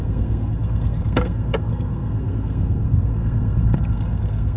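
Boat engine running steadily at idle, a low even hum, with a couple of sharp clicks about one and a half seconds in and another near the end.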